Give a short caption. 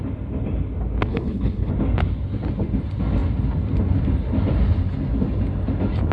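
Passenger train's steady low rumble heard from inside the carriage, with a few sharp clicks scattered through it.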